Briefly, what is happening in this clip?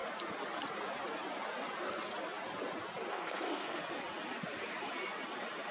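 Steady savanna ambience: a continuous high-pitched insect drone over an even hiss.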